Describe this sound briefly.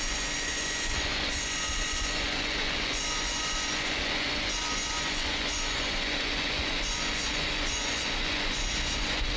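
Table saw running steadily with its circular blade spinning, giving an even hum, while clamped wooden door parts are fed toward the blade for a crosscut to length.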